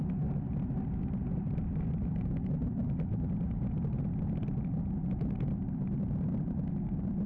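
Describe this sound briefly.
Fat-bike ride down a packed-snow road: wind buffeting the handlebar camera's microphone over the tyres rolling on snow, a loud steady low rumble. A few sharp knocks from bumps.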